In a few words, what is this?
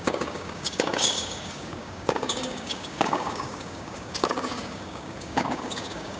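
tennis rally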